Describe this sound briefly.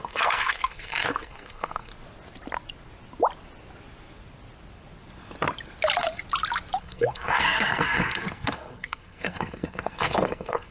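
Creek water splashing and sloshing in irregular bursts as a soft plastic squeeze-filter bag is dipped and worked to fill it; the bag is slow to take on water.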